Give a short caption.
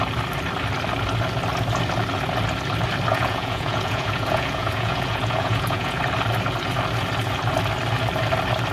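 Whole chicken deep-frying in a pot of hot oil, the oil bubbling and sizzling steadily.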